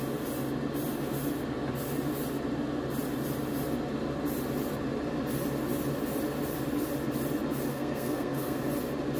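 Airbrush spraying paint in short repeated bursts as the trigger is pressed and released, each burst a hiss, over a steady low hum.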